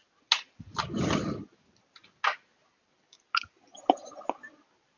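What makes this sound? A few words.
clicks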